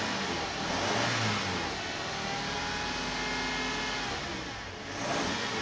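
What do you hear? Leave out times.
A 2009 Toyota HiLux's 2.7-litre four-cylinder petrol engine revved up and let fall back several times while stationary.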